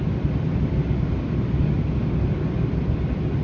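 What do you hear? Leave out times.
Steady low rumble of an airliner cabin in flight: jet engine and airflow noise heard from inside the cabin, even and unchanging.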